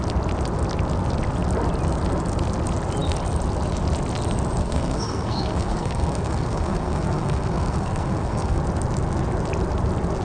Criquebeuf-sur-Seine, France - High tide
The high tide on the Seine river is called Mascaret. It arrives on the river like a big wave. On the mascaret, every beach reacts differently. Here the sand and gravels make a lot of small bubbles.